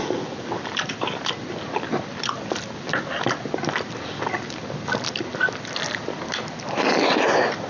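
Close-up mouth sounds of two people eating rice, egg curry and dal by hand: chewing, lip smacks and small wet clicks scattered through, with one longer, louder rushing sound about three-quarters of the way through.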